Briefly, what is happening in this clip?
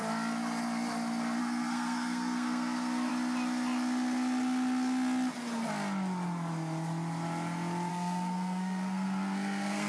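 Toyota Beams 3S-GE four-cylinder engine in an AE86 drift car, heard from inside the cabin and held at high revs while drifting.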